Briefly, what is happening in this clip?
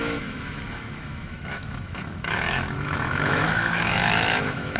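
A field of ATVs launching together at a race start.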